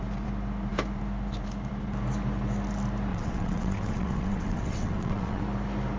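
Steady hum of an ice cream roll machine's refrigeration unit running under the cold plate, with a single sharp click about half a second in. Sprinkles rattle lightly a few times from a shaker in the middle.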